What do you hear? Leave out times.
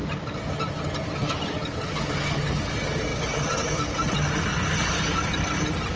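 Truck engine running under way with road noise, heard from inside the cab as a steady drone.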